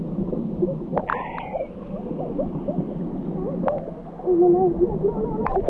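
Muffled water movement around a camera at and under the waterline of a stream: a steady dull sloshing, with a few sharp knocks and a brief wavering tone about three-quarters of the way through.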